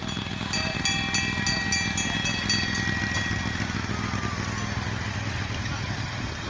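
Engine of a small children's road train running steadily as it drives past, easing off as it moves away. About half a second in, a high ringing with a fast rattle sounds for roughly two seconds.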